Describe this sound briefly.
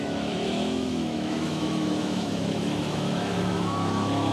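Square-body Chevrolet mud truck's engine revving hard as it churns through a mud pit.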